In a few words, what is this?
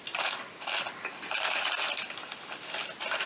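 chip bag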